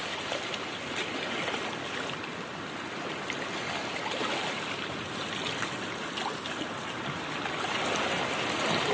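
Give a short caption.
Road and wind noise heard inside a moving car.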